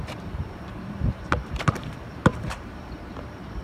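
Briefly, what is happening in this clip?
A basketball bouncing hard on an outdoor asphalt court as it is dribbled: sharp, irregular bounces, sometimes several in quick succession, over a low rumble that comes and goes.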